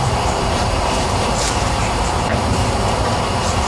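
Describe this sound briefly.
A few sharp clicks and knocks from beekeeping equipment being handled on a wooden hive.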